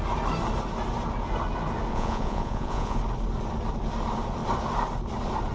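Heavy rain and tyre spray heard from inside a Volkswagen Golf VII's cabin at motorway speed: a loud, steady rush over a constant low drone.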